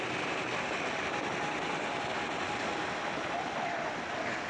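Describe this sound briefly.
A small flatbed utility truck passes close by and drives away over paving stones, rattling and clattering.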